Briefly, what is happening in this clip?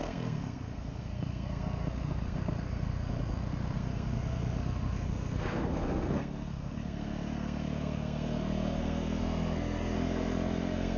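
Yamaha YZ450F's four-stroke single-cylinder engine under way, its revs rising and falling with the throttle throughout. The revs drop off briefly a few times, and there are a few short knocks.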